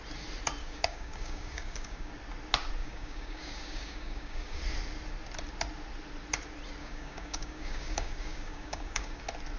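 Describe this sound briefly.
Typing on a computer keyboard: irregular runs of key clicks with short pauses, over a faint steady hum.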